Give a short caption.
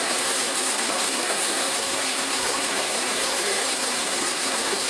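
A vehicle engine idling steadily, an even hum that holds the same pitch and level throughout.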